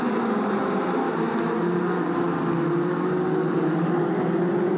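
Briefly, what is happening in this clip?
A pack of BriSCA F2 stock cars racing, several engines running hard together. Their overlapping pitches climb and drop as the cars accelerate and ease off around the oval.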